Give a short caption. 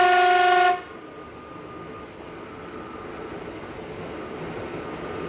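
Narrow-gauge diesel railcar's horn, heard from inside the cab.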